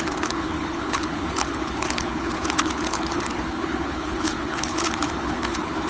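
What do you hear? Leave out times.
Metallized 3x3 Rubik's cube being turned by hand: irregular clicking and clacking of its layers as sequences of moves run one after another, over a steady low background hum.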